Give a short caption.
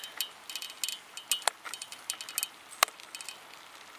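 Mongoose Ravage BMX bike being ridden: irregular metallic clinks, rattles and ticks from the chain and freewheel.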